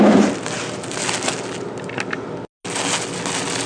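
Clear plastic bag crinkling and rustling as hands pull it open around a plush toy, with two loud handling bumps at the very start and a brief cut-out near two and a half seconds in.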